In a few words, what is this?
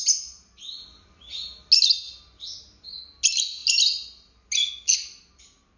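lovebird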